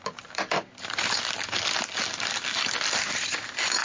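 Thin clear plastic toy bag crinkling as it is torn open and the doll pulled out, with two sharp clicks under a second in.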